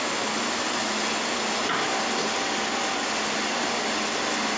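Tschudin cylindrical grinder running, a steady mechanical hum from its motors and pumps. A single knock about two seconds in.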